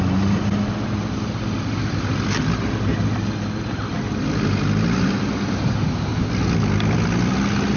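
Diesel engine of a Sherp amphibious ATV running, its pitch rising and falling as it is driven over river ice and water. Two sharp clicks cut through, about two and a half seconds in and again near the end.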